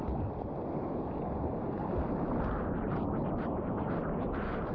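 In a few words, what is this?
surf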